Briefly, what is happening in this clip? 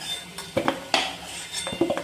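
Metal spatula clanking and scraping against a steel kadai as fried potatoes are lifted out of the oil and laid on a steel plate, in a long run of clinks, some of them ringing.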